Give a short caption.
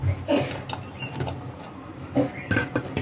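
A few scattered clinks and knocks of a metal spoon against cooking pots as fried okra is spooned into a pot of cooked dal.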